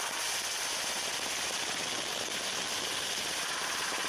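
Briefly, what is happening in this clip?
Helicopter turbine and rotor noise heard on board: a steady loud rushing noise.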